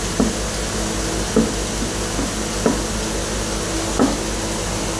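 A utensil stirring thick whipped cream in a bowl, knocking against the bowl four times, about one knock every second and a bit, over a steady hiss.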